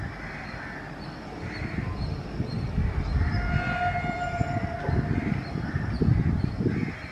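WAP 7 electric locomotive's horn sounding one long, steady blast about three seconds in, heard from a distance, over a low rumble. Crows caw on and off.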